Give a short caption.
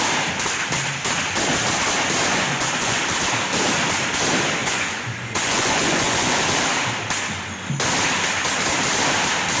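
Ground-laid firecrackers exploding in rapid, continuous succession, a dense crackle of bangs with a few brief lulls.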